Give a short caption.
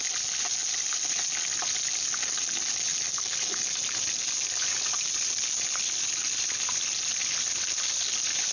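Panko-breaded pieces deep-frying in hot oil in a frying pan: a steady sizzle with fine crackling from the bubbling oil.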